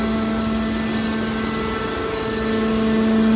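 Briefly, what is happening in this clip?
Hydraulic scrap metal baler running.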